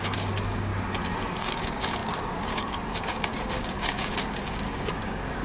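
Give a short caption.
Small clicks, crackles and scrapes of hands handling a cigar and a new cigar cutter with its packaging, over a steady low hum in the vehicle's cabin.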